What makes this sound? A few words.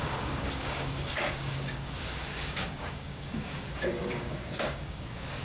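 water tap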